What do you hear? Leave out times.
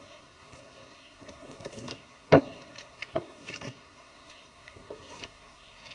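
Irregular small taps, clicks and scrapes from hands working on metal tin snips on a wooden table, picking tape off the painted blades, with a few sharper knocks.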